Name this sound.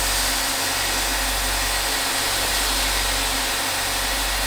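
spray can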